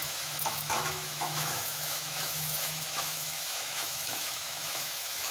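Slotted steel spatula stirring and scraping moringa leaf stir-fry around a kadai, with a steady sizzle of the food frying over the heat. A few sharp scrapes and clinks of the spatula on the pan come about half a second in.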